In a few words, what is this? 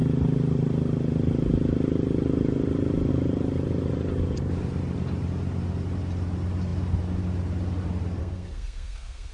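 vehicle engine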